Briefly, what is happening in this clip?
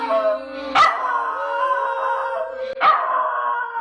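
A small white dog howling along with a woman who howls with it, their long wavering notes overlapping.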